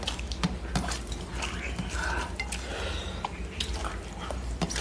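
Eating by hand from stainless steel plates: fingers mixing and scooping rice against the metal, with scattered light clicks and scrapes and some chewing.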